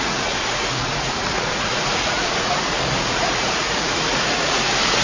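Steady rushing of the Sinia vir waterfall and the Medvenska river in the gorge.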